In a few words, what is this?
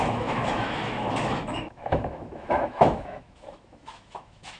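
garage door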